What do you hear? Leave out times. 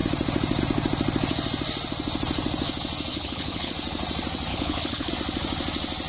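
Engine-driven homemade circular saw bench running steadily, its large blade ripping lengthwise through a log of jowar (johar) wood.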